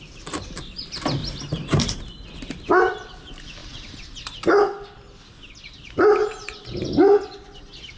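A dog barks four times: single short barks a second or more apart. Faint songbird chirping runs underneath.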